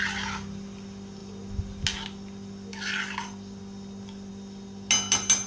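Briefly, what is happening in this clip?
Metal spoon scraping against the inside of an iron kadhai in short strokes as tea leaves are stirred in hot water.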